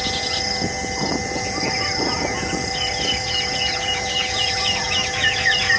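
Birds calling in scrubland, with a quick run of short, repeated falling chirps in the second half, over a steady drone of insects.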